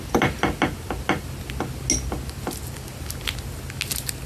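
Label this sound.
plastic bag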